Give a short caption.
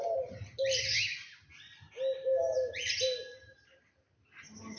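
House sparrows chirping constantly.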